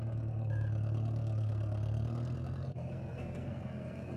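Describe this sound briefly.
Massey 50 tractor engine running steadily while its three-point-hitch loader dumps soil.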